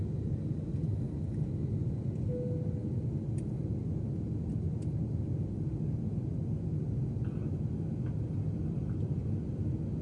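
Steady low rumble of a jet airliner in flight: engine and airflow noise heard inside the passenger cabin.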